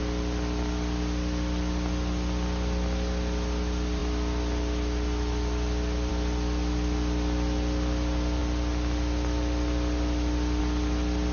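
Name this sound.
mains hum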